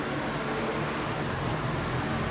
Strada Mureșenilor, Brașov, Romania - 2016 Christmas in Brasov
Soundscape on a central street in Brasov, Romania. A church bell ringing, voices, traffic. Some kids in the distance try to sing a carol to ask for money. Recorded with Superlux S502 Stereo ORTF mic and a Zoom F8 recorder.